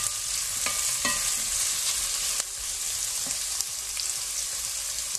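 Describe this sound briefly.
Sliced onions sizzling in hot oil in a nonstick granite-coated pot, sautéing until translucent. A wooden spatula stirs them now and then, with short scrapes and knocks against the pan over the steady sizzle.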